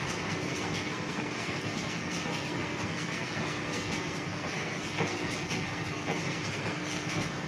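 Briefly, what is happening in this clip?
Antique wool carding machine running steadily as dyed wool is carded onto its cloth-covered drum: a continuous mechanical clatter with a steady hum.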